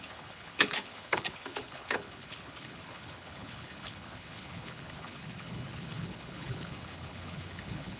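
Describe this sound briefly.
Heavy thunderstorm rain falling steadily.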